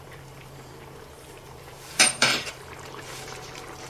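A spoon clinks twice against a cast iron skillet about two seconds in. A wooden spoon then stirs the simmering mushroom sauce.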